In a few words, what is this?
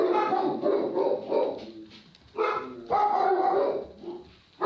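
dog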